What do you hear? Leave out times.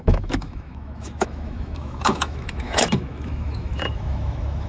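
Clicks and knocks of a car and a gas pump being handled, over a steady low rumble.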